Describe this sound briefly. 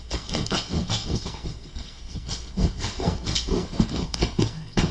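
Packing tape on a cardboard shipping box being slit with a knife and peeled off, with the cardboard and the paperwork on top scraping and crinkling. Irregular scrapes and crackles.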